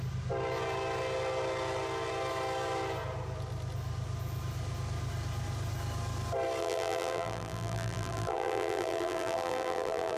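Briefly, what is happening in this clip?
CSX GE ES44AH diesel locomotive blowing its Nathan K5HL five-chime air horn in the grade-crossing pattern: long, long, short, long.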